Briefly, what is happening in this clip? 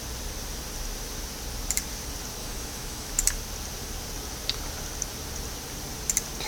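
Computer mouse clicks.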